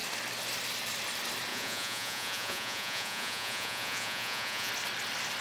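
Balsamic onion jam sizzling and bubbling steadily in a frying pan as it cooks down to a thick, caramelized glaze, stirred with a wooden spoon. A faint steady hum runs underneath.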